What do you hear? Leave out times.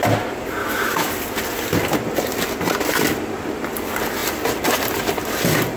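Handling noise: scattered knocks and clicks as shrink-wrapped boxes are moved and a glass cabinet door is handled.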